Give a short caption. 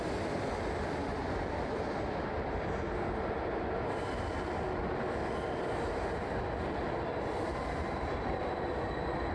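E2 series Shinkansen train pulling into an underground platform: a loud, steady rumble of the train in the enclosed station.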